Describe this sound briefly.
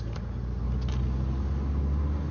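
Car cabin noise while driving: a steady low rumble of engine and road, with a few scattered sharp clicks.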